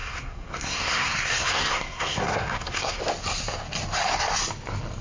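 A page of a large picture book being turned by hand: faint rustling and crackling of the paper, with a couple of sharper crinkles about three and four seconds in.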